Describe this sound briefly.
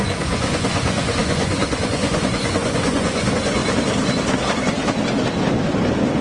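1945 Franco-Belge 0-4-0 narrow-gauge steam locomotive running with its train of wagons, growing steadily louder as it approaches and passes close by.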